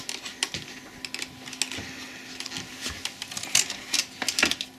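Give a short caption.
Plastic packaging film crinkling and rustling as vacuum cleaner parts are unwrapped and handled, with scattered clicks and knocks of hard plastic parts and cardboard.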